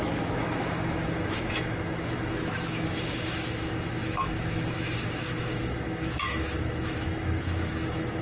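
A steady low machine hum, with light rubbing and two short clicks, about three and a half and six seconds in, as a metal miner case panel is handled.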